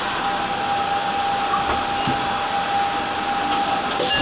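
Steady hum and hiss with one constant whine from a stationary Nagoya Municipal Subway 5050 series train standing at an underground platform. About four seconds in, a sudden, louder sound with several steady tones starts.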